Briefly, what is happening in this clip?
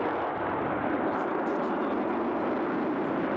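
Sukhoi Su-27 fighter jets in display flight, their twin AL-31F turbofan engines giving a loud, steady jet noise that holds even throughout.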